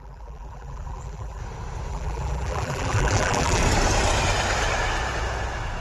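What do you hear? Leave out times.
Class 37 diesel locomotive 37 418, with its English Electric V12 engine, propelling a single saloon coach past.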